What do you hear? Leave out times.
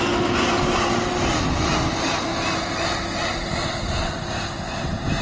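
A vehicle engine running steadily.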